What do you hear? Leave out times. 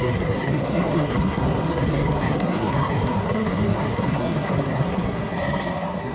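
CC 206 diesel-electric locomotive running as it rolls slowly past close by, its engine a steady drone with a held hum.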